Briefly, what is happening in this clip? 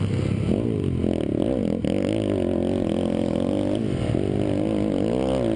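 Pit bike's single-cylinder four-stroke engine at race pace, heard from a camera mounted on the bike: the revs climb and drop again and again through shifts, corners and jumps, loud throughout.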